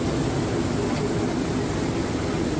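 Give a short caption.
A cruise boat's engine running steadily under way, mixed with the rushing of its propeller wake churning behind the stern.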